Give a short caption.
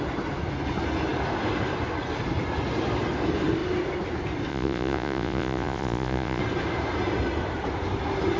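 Locomotive-hauled passenger train approaching and passing close by. The rumble grows steadily louder.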